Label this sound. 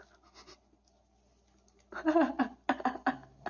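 dog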